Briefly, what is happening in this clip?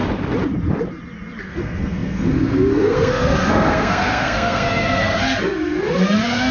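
Five-inch FPV freestyle quadcopter (iFlight Nazgul Evoque F5) heard from its onboard camera: the brushless motors and propellers whine, the pitch swooping up and down with the throttle.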